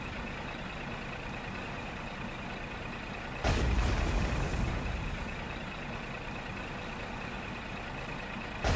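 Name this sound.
truck engine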